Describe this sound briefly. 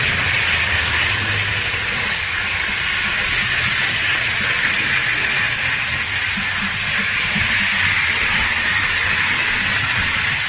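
Model diesel multiple unit running on the layout's track.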